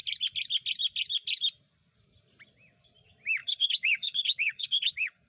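Sooty-headed bulbul calling loudly in two bursts of rapid chattering notes, each about a second and a half long, the second burst made of looping, down-slurred whistled notes.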